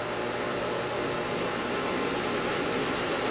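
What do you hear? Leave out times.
Food processor motor running steadily, puréeing chickpeas and broth into hummus.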